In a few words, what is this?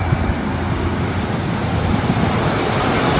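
diesel train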